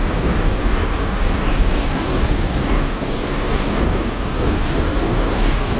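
R46 subway car running at speed, heard from inside the car: a loud, steady rumble and rattle of wheels on rail, with a thin high whine running through it.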